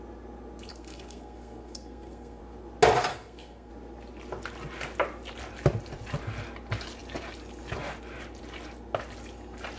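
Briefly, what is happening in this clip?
A black plastic spoon stirring moist cornbread dressing in a mixing bowl, with irregular clicks and knocks against the bowl.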